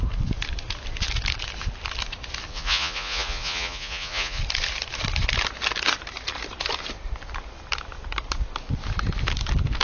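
Paper flour packet crinkling and rustling as plain flour is poured out of it, with many irregular sharp crackles over a low rumble.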